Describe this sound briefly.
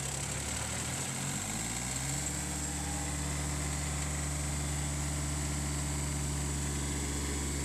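Small diesel engine of a Bolens DGT-1700 garden tractor idling steadily, still cold after a start in freezing weather.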